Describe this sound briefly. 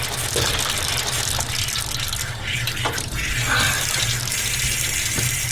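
Steady rushing of running water, as from a tap, over a low hum.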